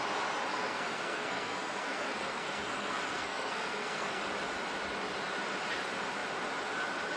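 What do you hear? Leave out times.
Jet engines of a Japan Airlines Airbus A350 (Rolls-Royce Trent XWB) running at idle on the ground.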